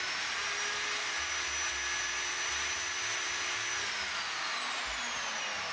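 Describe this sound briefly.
Modern M-608 jobsite table saw running at full speed with a steady whine.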